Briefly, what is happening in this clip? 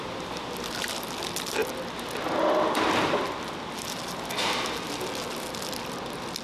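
Disposable plastic gloves crinkling and grilled shrimp shells cracking as a shrimp is peeled by hand.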